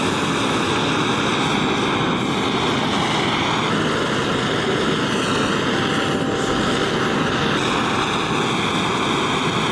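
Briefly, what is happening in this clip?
Handheld gas torch burner running with a steady hissing roar, its flame played over oil-coated steel briquette tongs to burn the oil on and blacken the metal.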